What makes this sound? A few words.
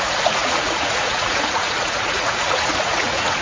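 nature ambience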